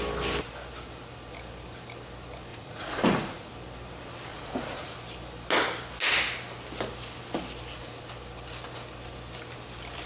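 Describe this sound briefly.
A handful of separate sharp clicks and taps from hands working with spice containers and a glass dish on a plate.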